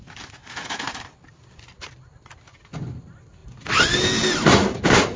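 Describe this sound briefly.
Corded electric hand drill running in about five short bursts, drilling screw holes at a door hinge. Its whine rises as it spins up and falls as it stops each time.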